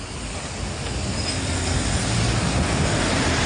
Soundscapes > Urban
Bus Slowing down: Rusty sound of gravel on the road, engine slowing down, street background sound. Recorded with Samsung galaxy A33 voice recorder. The sound is not processed. Recorded on clear afternoon winter in the Tampere, Finland.